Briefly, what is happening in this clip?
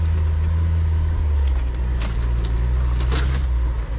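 Suzuki off-road 4x4 engine running at low, steady revs, heard from inside the cab, with a few knocks and rattles as it crawls over the rough forest track.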